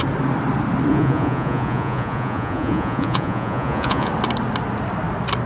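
Steady low motor hum, with several short sharp clicks scattered through.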